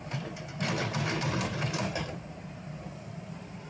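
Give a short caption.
Komatsu PC78US mini excavator's diesel engine running steadily as it works the dirt slope.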